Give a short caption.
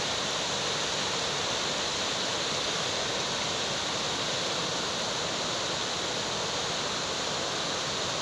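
Steady rush of a fast-flowing, swollen stream in flood.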